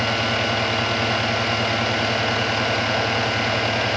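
Small electric desk fan running steadily: an even whir of the blades over a low motor hum, with a faint steady high whine on top.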